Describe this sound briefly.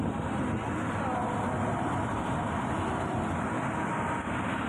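Engine and road noise from inside a moving vehicle, heard through its open window along with street traffic.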